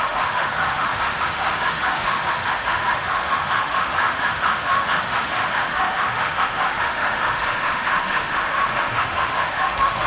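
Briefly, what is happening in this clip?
Model railway train running on its track: a steady rattling hum of wheels and motor with a quick, even pulse, heard close up from aboard the train.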